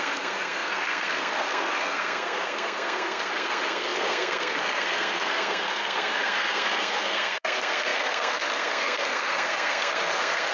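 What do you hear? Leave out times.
An OO gauge model train of tank wagons running along the track behind a model tank locomotive, with a steady rolling rumble of wheels and motor.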